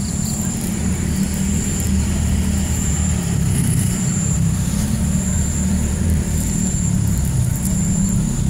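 Steady low engine rumble, like a vehicle running nearby, under a thin, steady high-pitched whine.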